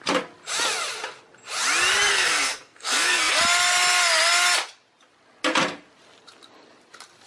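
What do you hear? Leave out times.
Cordless drill-driver with a Phillips bit backing screws out of a steel hard-drive cage: repeated runs of motor whine, each rising in pitch as it spins up and dropping as it stops.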